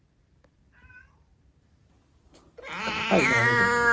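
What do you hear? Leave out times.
Black-and-white domestic cat meowing.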